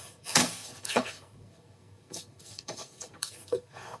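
Several short, scratchy strokes of a hairbrush being worked through thick, curly hair, with a louder knock of handling about half a second in.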